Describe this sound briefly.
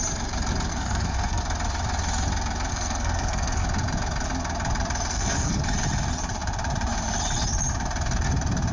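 Ford 3600 tractor's three-cylinder engine running steadily while it pulls a seed drill across a field.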